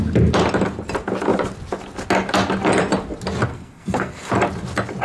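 Automatic self-retracting ratchet strap being handled: its ratchet mechanism clicks and rattles as the webbing is pulled out. Mixed in are knocks of the metal ratchet and hook against the trailer's plywood floor and a recessed lashing ring.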